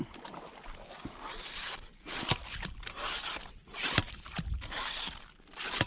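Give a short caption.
Yabby pump being worked into wet sand under shallow water, its plunger seal cut from a rubber thong.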